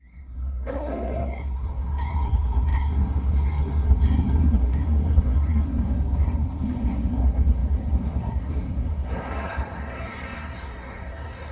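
Freight train passing close by: a Canadian Pacific diesel locomotive and its cars rumbling on the rails, with a train air horn sounding a short blast about half a second in and a long blast from about nine and a half seconds in.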